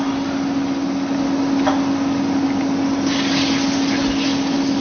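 Thin slices of beef sizzling in hot oil in a wok over high heat, with a steady low hum underneath. A little past halfway a wooden spatula starts stirring the beef and the sizzling hiss grows brighter.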